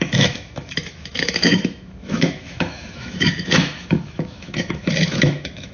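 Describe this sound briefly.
Metal tire irons clinking, knocking and scraping against a lawn tractor's wheel rim as the tire bead is pried off, an irregular run of sharp metallic clinks, a few of them ringing briefly.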